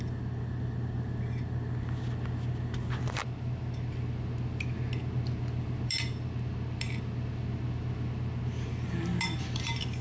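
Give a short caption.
Metal spoons clinking against a glass soup bowl and a plastic rice container as someone eats: several sharp, separate clinks spaced irregularly, over a steady low hum.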